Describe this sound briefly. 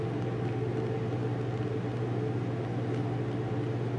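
Bunsen burner flame burning steadily under a porcelain crucible: a continuous low hum with an even rush of gas flame over it, unchanging throughout.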